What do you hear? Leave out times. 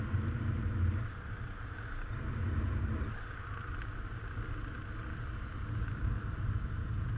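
Wind rushing over a helmet-mounted camera's microphone during a descent under an open parachute.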